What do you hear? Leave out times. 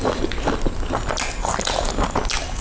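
Close-miked eating: a person biting and chewing pieces from a bowl of malatang spicy hot pot, a steady run of short wet bites, smacks and clicks.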